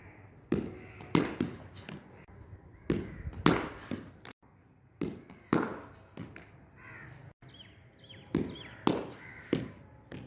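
A cricket ball knocking on a hard tiled floor and being struck by a wooden cricket bat: a dozen or so sharp knocks, some in quick pairs, spread irregularly.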